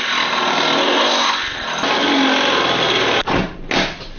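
Cordless drill boring out a bolt hole in a snowmobile's sheet-metal rear deck, enlarging it to line up with a seat-frame bolt. The drilling runs steadily, stops about three and a half seconds in, and is followed by three sharp knocks.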